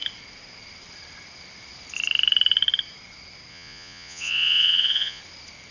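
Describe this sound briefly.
Natural animal sounds.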